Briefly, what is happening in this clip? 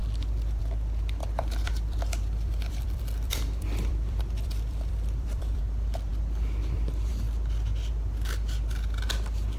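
Scissors snipping small pieces off sheets of yellow paper: scattered sharp snips and clicks with light paper handling between them.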